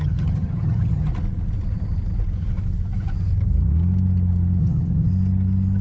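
Off-road vehicle engine running steadily under way. Its even note breaks into a rough rumble near the start, then settles back to a steady drone about three and a half seconds in, rising slightly in pitch.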